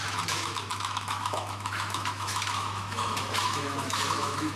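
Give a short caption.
Checkers clacking as they are slid and set down on a wooden backgammon board, with dice rattling across it, in irregular runs of sharp clicks over a steady low hum.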